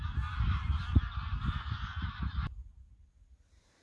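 A large flock of geese flying overhead, many birds honking at once in a dense overlapping chorus, with a low wind rumble on the microphone. The honking cuts off suddenly about two-thirds of the way through, leaving near quiet.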